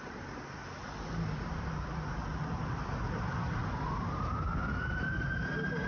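Road traffic running, getting louder about one and a half seconds in, with an emergency vehicle siren wailing upward in pitch over the last couple of seconds.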